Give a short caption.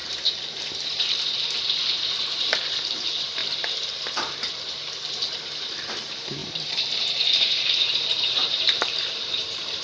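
Batter-coated breadfruit slices deep-frying in hot oil in a wok.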